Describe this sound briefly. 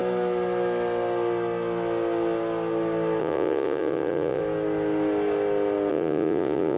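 Sentry 40V2T dual-tone rotating outdoor warning siren winding down after its Alert signal, the two chords of its tone falling slowly and steadily in pitch while it stays loud.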